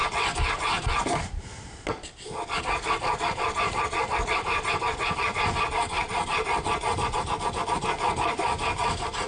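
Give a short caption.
Steel chisel in a Sharp Skate honing jig being stroked back and forth on a flat sharpening stone.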